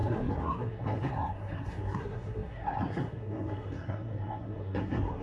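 JR West 223 series electric train running at speed, heard from the cab: a steady low hum with irregular clacks of the wheels over rail joints and points.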